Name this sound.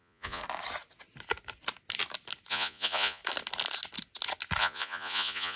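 booster pack wrapper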